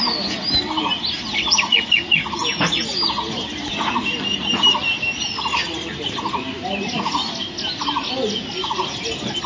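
Birds calling outdoors: one bird repeats a short low call about twice a second throughout, while others chirp and whistle higher, one whistle held for over a second about halfway through.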